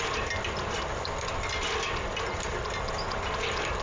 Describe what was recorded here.
Art sonor. Sound art. Arte Sonoro.